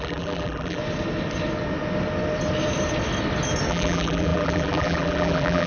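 Train passing close by on the track: a steady rumble of wheels on rails that grows louder, with a thin steady whine above it.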